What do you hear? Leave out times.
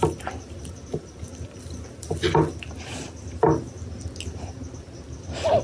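A fork cutting and scooping soft cream sponge cake.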